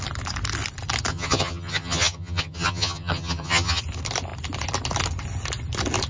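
Baseball trading cards being handled and set down on a play mat: a rapid, uneven run of light clicks, flicks and rustles of card stock.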